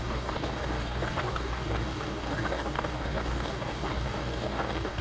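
Pork kimchi stew at a steady rolling boil in its pot: a continuous crackle of small bubbles popping.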